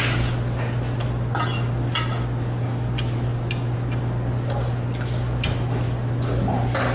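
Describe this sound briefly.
Metal chopsticks clicking and tapping irregularly against a stainless-steel bowl while eating and stirring, over a steady low hum.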